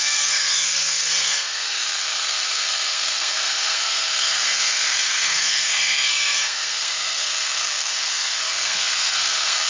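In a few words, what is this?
angle grinder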